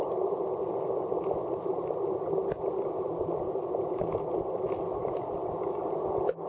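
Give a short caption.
Muffled, steady rushing of stream water, heard with the camera at or under the water surface, with scattered small ticks and knocks.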